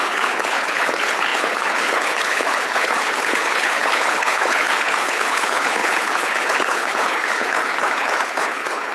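Audience applauding, a dense steady clatter of clapping that dies away quickly near the end.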